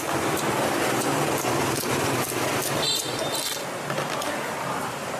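Busy street ambience with motor traffic running underneath, and sharp clicks of kitchen scissors snipping through a cooked crab's shell. A brief high squeak comes about two and a half seconds in.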